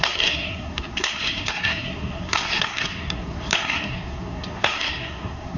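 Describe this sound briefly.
Spring clips on the back of a wooden contact printing frame snapped shut one after another.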